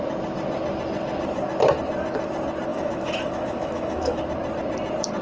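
Small objects being picked up and set down: one sharp knock about one and a half seconds in and a few lighter clicks near the end, over a steady faint hum.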